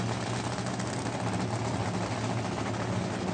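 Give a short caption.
Supercharged nitro funny car engines idling with a steady, even note.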